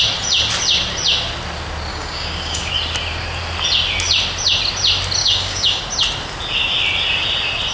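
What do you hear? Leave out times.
Insects calling in forest.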